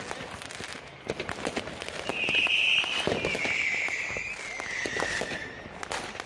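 Firecrackers and fireworks going off all around in rapid, irregular pops and bangs. From about two and a half seconds in, a shrill whistle slowly falls in pitch for some three seconds, like a whistling firework.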